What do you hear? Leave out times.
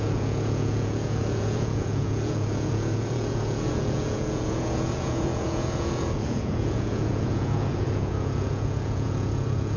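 Sportsman dirt late model's V8 engine heard from inside the car at racing speed, loud and steady, its pitch climbing under throttle and dropping off briefly several times as the driver lifts for the turns.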